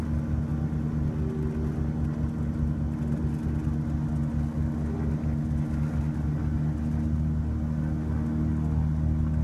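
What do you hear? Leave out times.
Twin piston engines and propellers of a Piper Seneca V running steadily, heard from inside the cabin as a deep, even drone that holds one pitch while the plane taxis on the airstrip.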